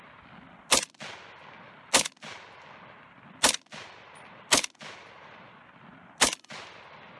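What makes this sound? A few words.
rifle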